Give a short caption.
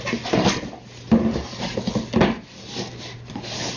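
Cardboard shipping boxes being handled: flaps pulled open and a smaller box lifted out and opened.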